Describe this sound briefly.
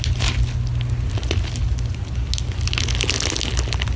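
Slime packed with small plastic beads being squished, folded and kneaded in the hands: a continuous run of small crackling clicks and pops.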